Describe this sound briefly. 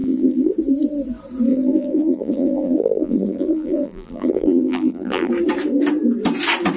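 A loft of domestic pigeons cooing, many birds at once, their low coos overlapping without a break.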